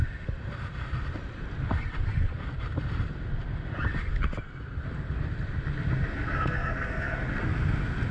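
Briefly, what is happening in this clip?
Strong wind buffeting the microphone in a low, uneven rumble, over the wash of waves.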